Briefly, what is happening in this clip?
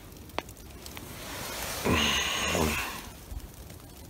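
Rustling of a sleeping bag and gear as someone shifts about and handles the camera.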